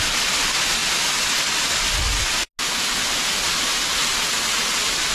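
Thin mountain waterfall running low on water, a steady rushing hiss of water falling onto rock and into a pool. The sound breaks off for an instant a little before the middle, at a cut, and the rushing carries on after it.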